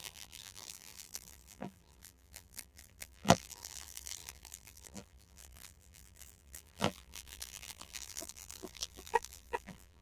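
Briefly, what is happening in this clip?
Pleated paper cupcake liners crinkling and rustling as they are folded and handled, with scattered sharp clicks and crackles.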